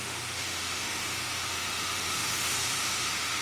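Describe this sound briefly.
Steady low machine hum with a constant hiss over it, unchanging throughout.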